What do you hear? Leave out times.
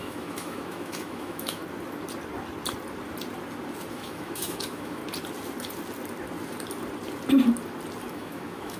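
A person eating rice by hand: soft chewing and the squish of fingers mixing rice with dal on a plate, with scattered small clicks and lip sounds.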